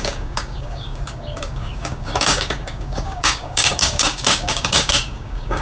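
Sharp clicks and snaps of parts being worked loose as an LCD TV's finger strip boards are removed: a few single clicks at first, then a quick run of about eight between three and five seconds in.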